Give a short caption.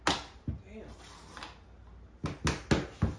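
Hammer knocks tapping a rigid vinyl floor plank into place.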